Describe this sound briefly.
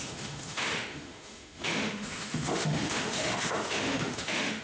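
Two-station turntable tray-sealing machine at work: irregular metallic clunks and clatter as the table turns and the sealing press cycles, with bursts of hiss between them.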